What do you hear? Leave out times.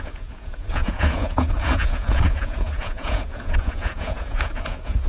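Handling noise on a GoPro action camera's microphone: a loud, uneven low rumble with many clicks and knocks as the camera is jostled over cave rock.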